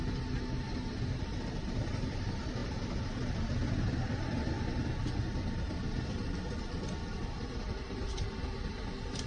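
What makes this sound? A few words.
backhoe loader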